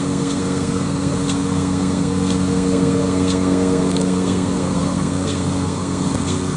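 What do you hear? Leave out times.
Norman 20 Conquest motor cruiser's engine idling steadily.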